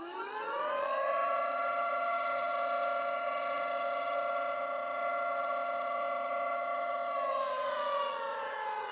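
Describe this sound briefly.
Federal Signal 2T22A dual-tone outdoor warning siren sounding the attack signal.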